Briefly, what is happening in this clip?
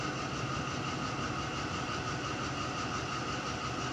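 Caterpillar diesel engine of Alsthom locomotive 4103 idling steadily, a low engine rumble with a steady high whine over it.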